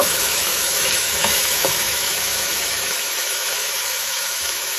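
Chopped onions, celery and red peppers sizzling in oil in an enamelled cast-iron casserole. A wooden spoon stirs them, with a few light knocks against the pot in the first couple of seconds, then the sizzle goes on alone.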